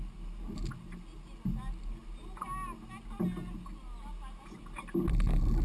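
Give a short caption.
Canoe hull scraping and knocking over riverbed stones as it is hauled through shallow water, in loud irregular spells with quieter gaps between.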